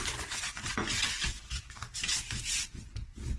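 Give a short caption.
Red cardstock being folded and its creases rubbed down with a bone folder: irregular scraping strokes of the folder over the card and rustling of the card as it is handled, with a few sharper knocks.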